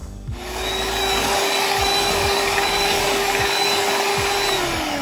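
Electric mixer beating softened butter in a bowl. The motor starts about half a second in and runs with a steady whine, then slows with falling pitch near the end as it is switched off.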